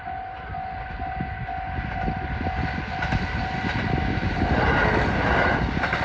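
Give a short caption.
JR Hokkaido KiHa 40 single-car diesel railcar passing by.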